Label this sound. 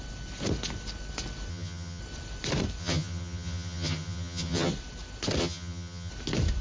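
sword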